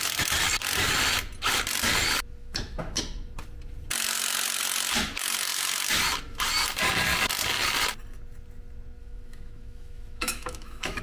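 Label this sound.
power drill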